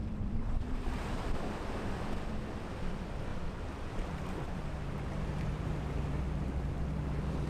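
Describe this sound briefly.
Low, steady drone of a bulk carrier's and a tug's diesel engines, under wind on the microphone and the wash of water at the hull.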